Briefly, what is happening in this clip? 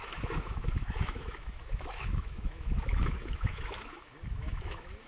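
River water lapping and splashing against a small open fishing boat.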